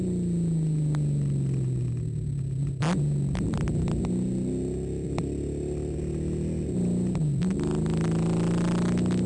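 The 1978 Dodge Challenger race car's engine, heard from inside the car, running hard up a winding road: the revs sag slowly for a few seconds, dip and pick up sharply about three seconds in and again about seven seconds in, then climb steadily as it accelerates. A sharp knock about three seconds in.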